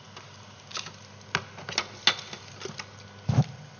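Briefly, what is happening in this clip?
Scattered clicks, taps and small knocks of hands handling tape-machine equipment on a table.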